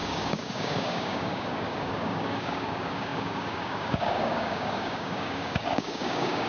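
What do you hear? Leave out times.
Aerial fireworks display: shells launching and bursting, a dozen or more sharp bangs spread through, over steady background noise.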